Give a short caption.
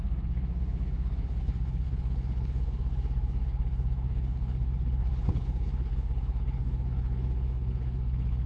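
IHI 9VX-3 mini excavator's diesel engine running steadily while the machine works its arm, with a few light clanks.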